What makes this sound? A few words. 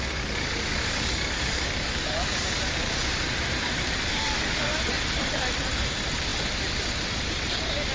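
engine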